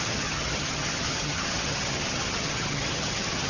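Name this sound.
ambient noise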